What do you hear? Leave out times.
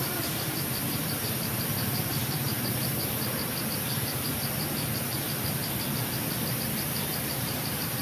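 Steady chorus of insects in forest, a rapid pulsing buzz high in pitch over a constant hiss.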